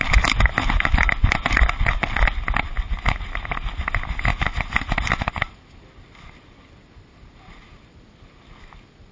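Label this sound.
camera jostling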